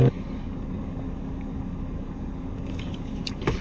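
A man's closed-mouth 'mmm' hum breaks off just after the start, leaving the steady low rumble of a car heard from inside the cabin. A few small clicks come near the end.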